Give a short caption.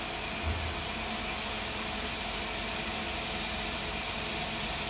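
CNC turret lathe running an automatic G72 facing-and-chamfer cycle: the spindle turns the bar while a turret-mounted insert cuts across its face, giving a steady machine running noise.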